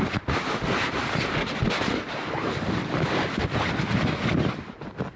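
Close-up rustling and crinkling of a sleeping bag and clothing being handled and stuffed in, with many small sharp crackles. It dies away about a second before the end.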